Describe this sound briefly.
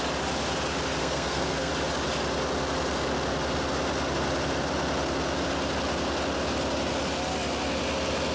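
A heavy engine running steadily at a constant speed: a continuous, even drone with no revving.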